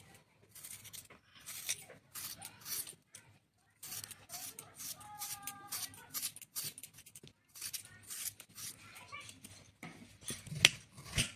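Serrated kitchen knife scraping and cutting a cucumber: a run of short rasping strokes as the skin is peeled, with a sharper click about a second before the end.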